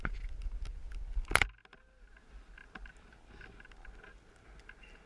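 Wind and handling noise on a skier's action-camera microphone: a heavy rumble with sharp clicks and knocks for about two seconds, then an abrupt drop to a faint hiss with scattered ticks.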